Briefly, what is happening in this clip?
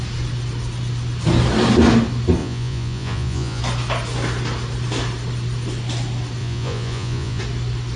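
Wooden coloured pencils knocked against a desk as they are set down and picked up.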